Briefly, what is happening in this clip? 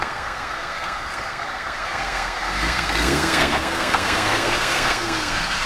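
Suzuki Samurai's swapped-in 1.6-litre Weber-carburetted four-cylinder engine running as the vehicle drives, with tyre noise over gravel.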